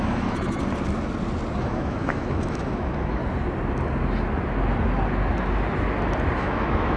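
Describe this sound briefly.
Urban road traffic ambience: a steady, even hum of passing cars.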